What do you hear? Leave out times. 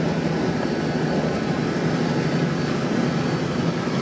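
Boeing 767 rolling out on the runway after touchdown, heard from the cockpit: a steady, loud rumble of engines and wheels on the runway.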